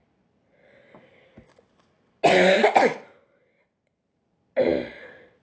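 A girl coughing twice, loud and close: one cough about two seconds in and a shorter one about four and a half seconds in. They are the coughs of someone who is sick.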